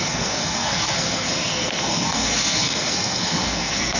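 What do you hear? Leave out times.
Outdoor ambience with a few short, fast bird trills and chirps over a steady background hiss.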